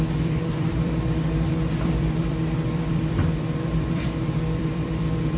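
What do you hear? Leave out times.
Steady mechanical hum of a running machine at a food stall's prep counter, with a strong low drone and a few fainter higher tones, broken by a few light clicks and knocks.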